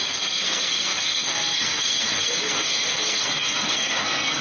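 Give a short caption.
Metal lathe turning a cast brake drum, the cutting tool taking a continuous cut: a steady machining noise with a high metallic whine and whistling tones over the running machine.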